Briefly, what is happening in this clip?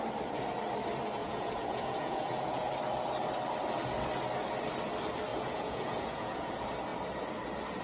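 O-gauge model trains running on three-rail track: a steady whirr of electric motors and gears with wheels rumbling over the rails.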